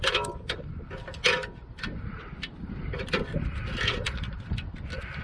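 Metal tool clicking and scraping against the circlip of a suspension bush in a hub carrier as it is forced out, a run of irregular sharp clicks with the loudest clack about a second in.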